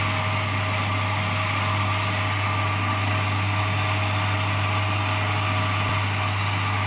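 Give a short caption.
LUNAR electric burr coffee grinder running steadily while grinding coffee beans.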